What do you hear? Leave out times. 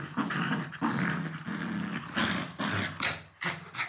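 A Labrador retriever and a German Shepherd puppy growling playfully in bursts while tugging at a pillow, with scattered short knocks throughout.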